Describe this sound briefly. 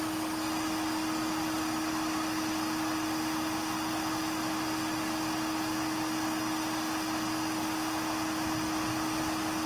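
A bee vacuum's motor running steadily with a constant hum while bees are drawn into its cage.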